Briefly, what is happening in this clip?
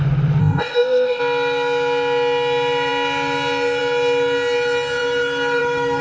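Diesel locomotive approaching at speed, its engine a steady low drone.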